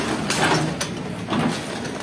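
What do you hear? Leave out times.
A JCB backhoe tearing down a stall: the digger's engine running under repeated crashing and scraping of corrugated sheet metal and timber as the structure collapses, with people's voices in the background.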